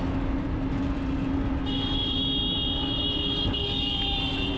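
Road traffic noise heard while riding along a highway, with a steady high-pitched whine joining about two seconds in.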